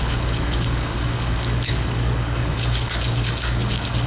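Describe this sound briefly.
Crochet hook needle being jabbed repeatedly through a tight dreadlock, making quick dry scratching clicks in the hair.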